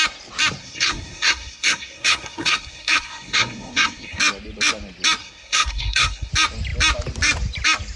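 Wild duck calling over and over in a steady run of short, sharp calls, about two to three a second. A low rumble joins in from about five and a half seconds in and lasts about three seconds.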